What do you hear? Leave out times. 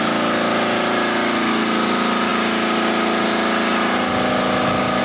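An engine running steadily at a constant speed, a loud unbroken hum with no change in pitch.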